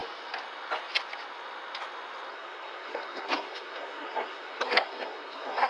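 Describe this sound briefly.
Steady hiss from a security camera's microphone, with irregular small clicks and knocks scattered through it.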